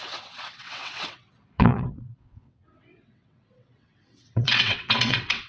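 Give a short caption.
Thin plastic soap wrapper crinkling as it is peeled off a bar of soap.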